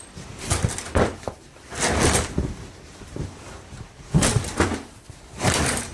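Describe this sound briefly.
Shower curtain being pulled aside and a towel rubbing against skin: a string of irregular rustling strokes with short pauses between them.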